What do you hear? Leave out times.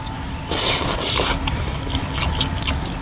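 A person eating rice and green beans by hand: soft chewing and small wet clicks, with fingers squishing rice on the plate.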